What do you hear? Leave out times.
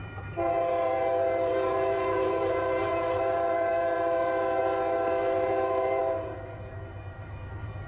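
Multi-chime diesel locomotive air horn sounding long, long, short, long, the standard signal for a grade crossing, over the rumble of an approaching freight train. The horn's pitch drops during the final long blast as the locomotive passes.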